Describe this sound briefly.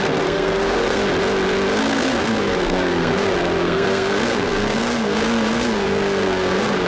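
Dirt bike engine running steadily.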